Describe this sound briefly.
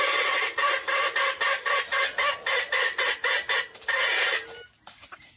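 Junglefowl rooster calling: a drawn-out call.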